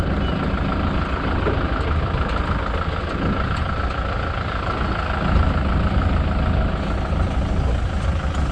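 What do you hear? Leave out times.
Safari vehicle's engine running steadily as it drives, a low rumble that swells and eases, with a thin steady whine above it.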